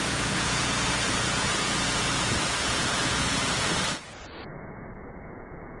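Pressure washer jet spraying water up against an LED light fixture: a loud, steady spray noise that about four seconds in drops sharply and turns muffled.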